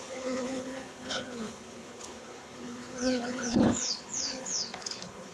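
Honeybees of a newly caught swarm buzzing around a wooden hive box, a steady low hum that swells and fades, with one sharp knock a little past the middle.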